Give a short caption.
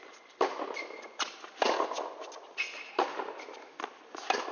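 Tennis rally on an indoor hard court.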